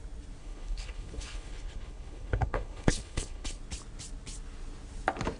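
Hands assembling a sandwich on a sandwich press: scattered light taps and rustles as cheese, tomato and a top slice of bread are laid on. The sharpest tap comes about two and a half seconds in.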